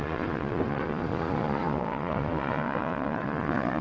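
Jet engines of a four-engine widebody jetliner climbing out after takeoff: a steady, low, even roar.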